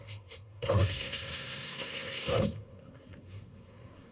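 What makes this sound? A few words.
faucet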